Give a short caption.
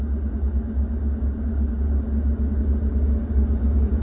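Diesel freight locomotives of a Rochester & Southern train approaching, their engines a low rumble that grows steadily louder as they near.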